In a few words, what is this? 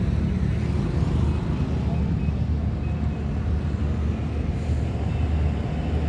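engine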